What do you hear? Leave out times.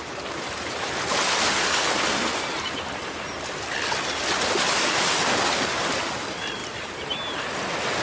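Ocean waves breaking and washing over a rock shelf.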